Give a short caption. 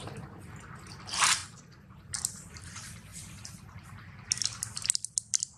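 An adult macaque grooming a baby's fur close to the microphone: rustling and irregular bursts of small wet clicks and crackles, with short pauses between bursts.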